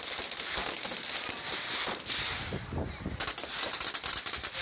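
Gunfire: many shots cracking in rapid succession, easing off briefly about two seconds in and picking up again a second later.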